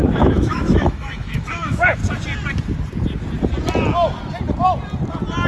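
Distant shouts from players and spectators across an outdoor football pitch, a few short calls over a steady low rumble of wind on the microphone.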